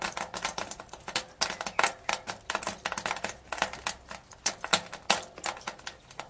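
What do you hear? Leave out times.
Rainwater dripping and splashing from a gutter onto the ground: a dense, irregular run of sharp drips that goes on without a break.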